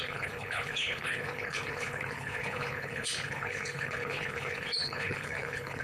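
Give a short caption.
Pet budgerigar chirping in short, scattered calls over a steady low hum, with a few louder chirps.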